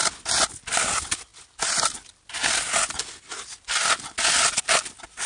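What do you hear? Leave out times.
A tool scraping and cutting into packed snow in rapid back-and-forth strokes, as when igloo snow blocks are cut and shaped.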